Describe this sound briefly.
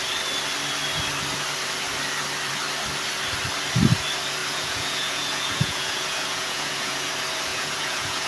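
Steady low background hiss with a faint hum, broken now and then by a few soft, short low thumps.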